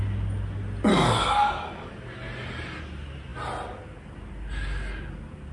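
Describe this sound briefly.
A man breathing hard through a set of dumbbell shoulder exercises.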